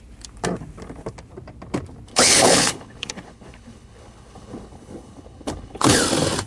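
DeWalt cordless drill/driver backing out two 7 mm dash screws: two short whirs about three and a half seconds apart, each about half a second long, with small clicks and handling sounds between.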